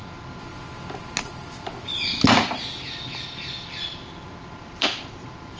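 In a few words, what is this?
hand tools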